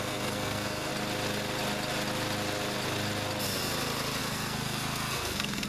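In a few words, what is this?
riding mower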